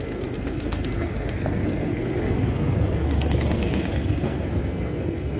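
A flock of feral pigeons on pavement, with flurries of wing flaps and claps as birds take off, about half a second in and again around three seconds in, over a steady low rumble.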